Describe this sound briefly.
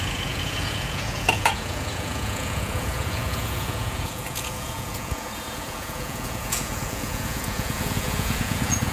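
Low rumble of road traffic that swells and fades, over a faint sizzle of dough frying in a wok of hot oil, with a few light clicks of metal tongs.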